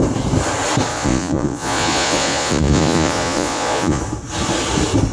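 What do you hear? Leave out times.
Vinyl of a large inflatable whale creaking and rubbing in short, irregular bursts under a person's shifting weight.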